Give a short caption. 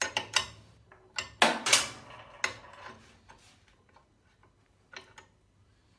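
Makita angle grinder in a cut-off stand cutting through an 8 mm steel linear rail.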